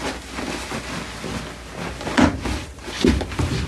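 Clothes being handled and pushed into a plastic tub: faint fabric rustling, with a sharp knock a little over two seconds in and a lighter one about a second later.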